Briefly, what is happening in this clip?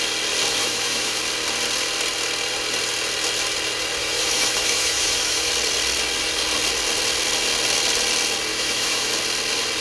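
Reciprocating saw (sawzall) running steadily.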